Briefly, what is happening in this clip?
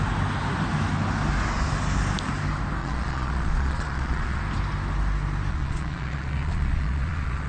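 A vehicle engine idling steadily, with a low even hum and a few faint clicks and taps over it.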